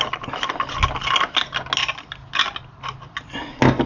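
Plastic union nut being unscrewed from a grey PVC 1.5-inch true union check valve: rapid clicking and scraping of the threads, then two louder knocks near the end as the plastic parts are put down on the bench.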